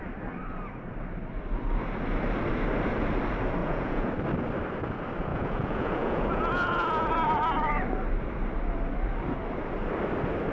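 Wind rushing over the microphone and the low rumble of a Bolliger & Mabillard floorless dive coaster train running at speed. About six and a half seconds in, a rider gives a high, wavering scream lasting around a second.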